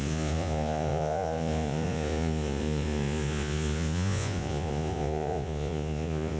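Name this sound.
motorcycle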